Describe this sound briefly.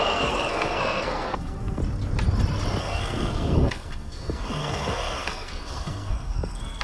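Brushless electric motor and drivetrain of a Vkar Racing Bison 1/10-scale RC truck driving over grass, making a steady high whine.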